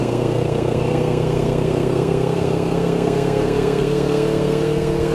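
Motorcycle engine running steadily as the bike is ridden, its pitch easing up slightly and then holding, heard through an action camera's built-in microphone.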